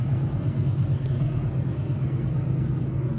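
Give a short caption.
Machinery running steadily nearby: a constant low rumble with a hum at one steady pitch.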